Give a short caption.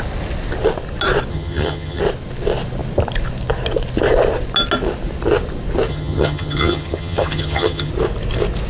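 A person chewing and biting mouthfuls of yogurt fruit salad with grapes and muskmelon.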